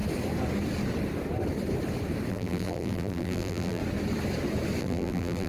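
Wind buffeting the microphone over the rush of water past a moving boat, with a low steady hum underneath.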